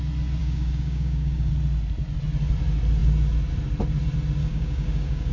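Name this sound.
car engine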